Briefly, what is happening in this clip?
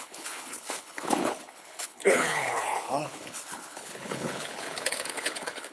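Rustling, scraping and light knocks of handling while moving around under a truck.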